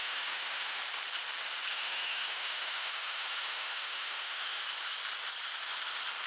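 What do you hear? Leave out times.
Plasma cutter cutting through a rusty steel car wheel, a steady hiss of the air arc.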